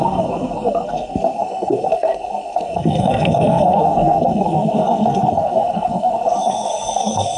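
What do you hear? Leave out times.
Scuba diver breathing through a regulator, heard underwater.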